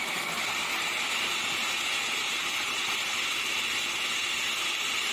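Philco food processor's motor running steadily, its blade chopping a bowlful of peeled garlic cloves into a fine mince with an even whirr.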